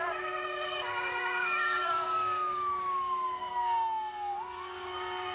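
Several emergency vehicle sirens sounding at once as convoy vehicles pass, including a police car and an ambulance: warbling yelps, and a long wail falling in pitch from about one and a half to four seconds in. A steady lower tone runs underneath.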